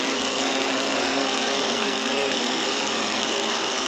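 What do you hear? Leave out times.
Multirotor drone's electric motors and propellers whining steadily, heard loud through the drone's own onboard camera.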